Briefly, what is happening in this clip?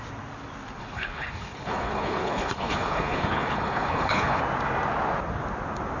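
A soccer ball kicked hard on crossing strikes.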